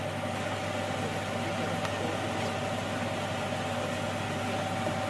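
A steady mechanical hum with a constant whine over it and an even hiss beneath.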